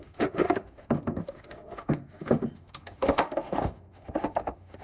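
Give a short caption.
Irregular clinks, knocks and rattles of hands working on metal parts and tools under the hood of a car.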